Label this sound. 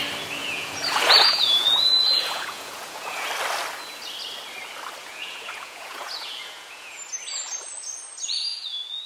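ambient soundtrack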